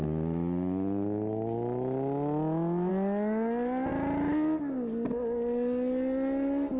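Kawasaki Z900 inline-four with an aftermarket exhaust accelerating hard: the engine note climbs steadily for about five seconds, drops a step, then holds nearly steady at high revs.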